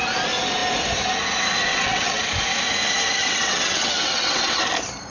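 Radio-controlled scale crawler truck's electric motor and gearbox whining as it drives, the pitch easing slightly, then cutting off about four and a half seconds in.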